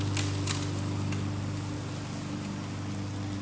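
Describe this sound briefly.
Honda walk-behind push mower's single-cylinder engine running steadily under load as it cuts thick grass, heard from across the street.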